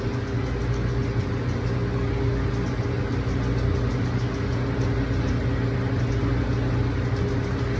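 A steady low hum of room background noise, even throughout, with no voice.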